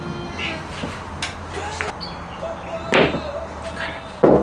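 Pool balls clacking together on a pool table: one sharp clack about three seconds in and another near the end.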